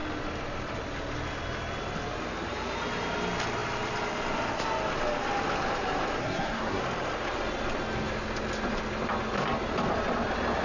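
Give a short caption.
Farm tractor engine running and revving up and down as its front loader lifts and tips a load of dung into a tipping trailer.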